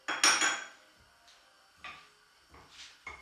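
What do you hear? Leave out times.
Wooden spoon knocking and scraping in a non-stick frying pan as butter is stirred in it.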